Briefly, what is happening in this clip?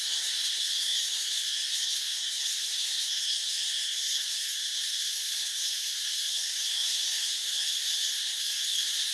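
Steady chorus of forest insects: a continuous high-pitched shrill hum that holds an even level without a break.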